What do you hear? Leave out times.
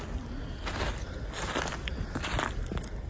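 Footsteps on dry leaf litter in woodland, irregular steps with the rustle of leaves underfoot.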